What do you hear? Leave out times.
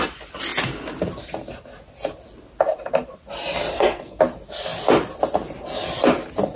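Paper strips being scored on a plastic scoring board: short scratchy strokes of the scoring tool along the grooves, with scattered taps and clicks as the paper and tool are moved and set down.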